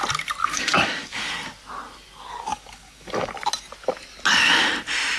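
A man drinking a glass of liquor: glass clicks and knocks, mouth and swallowing sounds, then a loud breathy exhale near the end.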